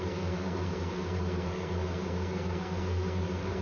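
Steady low mechanical hum of room background noise, even in level throughout.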